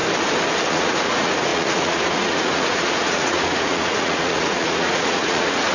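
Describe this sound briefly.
Steady rain falling: an even, unbroken hiss of water.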